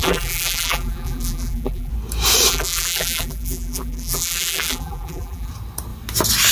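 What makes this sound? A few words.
paper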